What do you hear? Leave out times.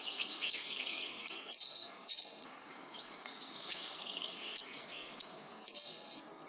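Small songbirds chirping and calling.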